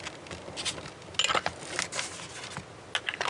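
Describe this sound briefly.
Small irregular clicks, taps and scrapes of plastic model parts and hobby tools being handled on a workbench.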